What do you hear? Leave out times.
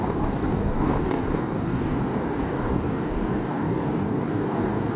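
Sea surf breaking on the rocks below, a steady rushing wash with slight swells, mixed with wind buffeting the microphone.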